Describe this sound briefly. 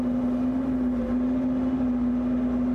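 Bobcat E55 mini excavator running at a steady high throttle, driving the hydraulic motor of a 42-inch Blue Diamond rotary brush cutter as it cuts tall grass and brush. The sound is a steady hum with one strong tone that barely changes.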